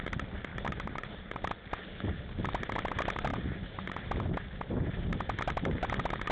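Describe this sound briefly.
Mountain bike riding over packed snow, heard through a bike-mounted action camera. A constant, dense crackling and knocking of jolts and rattles rides over steady rushing noise.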